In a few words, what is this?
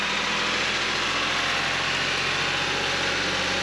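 tractor engine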